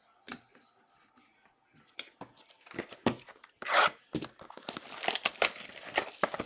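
Trading cards handled with a few light taps, then, about three seconds in, a long stretch of tearing and crinkling as Panini Chronicles football card packaging is ripped open.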